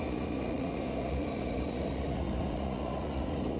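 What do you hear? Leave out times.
Single-cylinder ATV engine running steadily while riding a dirt trail.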